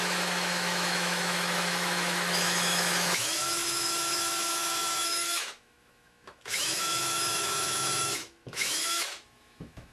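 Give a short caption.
Electric random orbital sander running against a wooden board, a steady motor hum whose pitch dips and shifts as it is pressed and moved.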